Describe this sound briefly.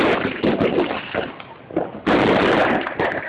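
New Year fireworks going off: a dense run of loud bangs and crackling bursts.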